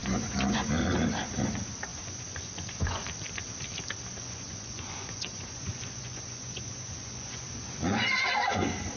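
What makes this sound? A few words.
horse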